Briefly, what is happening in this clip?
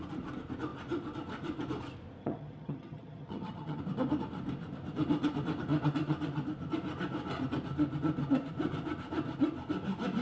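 Flush trim saw cutting glued-in cherry plugs flush with a stool leg, in quick back-and-forth strokes.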